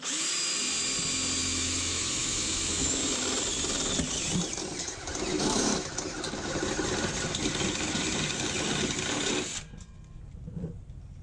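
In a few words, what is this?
cordless drill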